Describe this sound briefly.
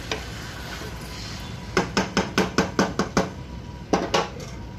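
A wooden spatula stirring chicken in an aluminium pressure-cooker pot.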